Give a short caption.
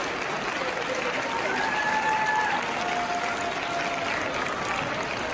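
Audience applauding steadily, with scattered voices calling out over the clapping.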